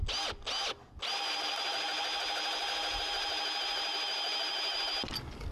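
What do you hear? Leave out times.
Cordless drill turning a large auger bit, boring a tight-fitting trunnel hole through a clamped plywood block into an oak frame futtock.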